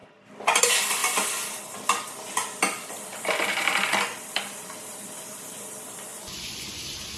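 Water running and splashing in a sink as a flexible 3D-printer build plate is washed, with several sharp clicks from a wall-mounted push soap dispenser being pumped. About six seconds in, it settles into a steadier, fainter hiss.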